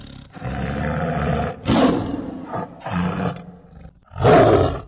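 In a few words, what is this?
tiger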